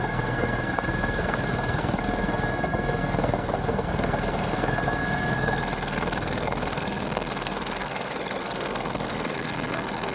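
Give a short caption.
Helicopter engine and rotor heard from inside the cabin on the approach to land.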